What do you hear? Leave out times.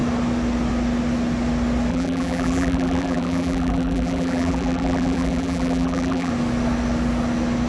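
Cordless pet clippers with a 5-in-1 blade running with a steady hum as they shave off a Persian cat's matted coat.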